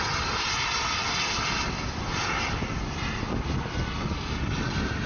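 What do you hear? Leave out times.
Radio-controlled model airplane flying repeated close passes.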